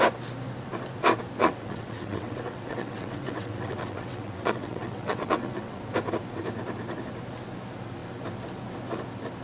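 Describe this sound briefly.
Steel nib of an Amazon Basics fountain pen scratching across Strathmore 400 sketch paper in quick hatching strokes. The strokes come in short runs of rapid scratches with brief pauses between them.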